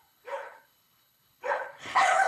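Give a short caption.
A Komondor barking.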